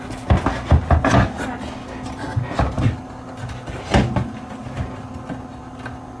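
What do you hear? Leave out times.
Scattered clicks, knocks and light clatter of hands and tools working on a CRT monitor's chassis while its retaining straps are being removed, over a faint steady hum.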